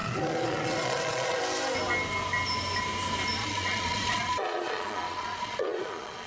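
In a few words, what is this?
train horn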